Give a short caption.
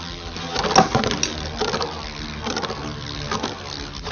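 Beyblade spinning tops with metal wheels whirring on a clear plastic stadium floor. There are sharp clacks of the tops striking.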